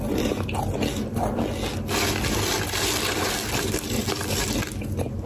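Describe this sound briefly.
Close-miked chewing of crisp potato chips.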